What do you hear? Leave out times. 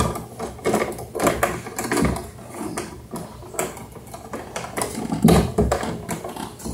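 Irregular small clicks, taps and scrapes of stiff electrical wires being bent and pushed into a plastic wall box.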